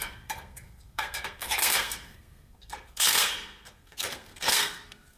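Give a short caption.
Cordless impact driver running screws into the metal rails of a battery rack, hammering rattle in four short bursts.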